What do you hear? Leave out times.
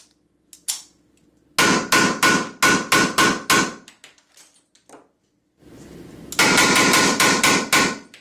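Weihrauch HW94 blank pistol firing SK Schönebeck blank cartridges with its muzzle in the opening of a foil-wrapped box.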